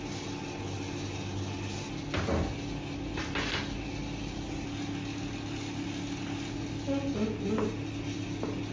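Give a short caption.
A steady machine hum runs throughout.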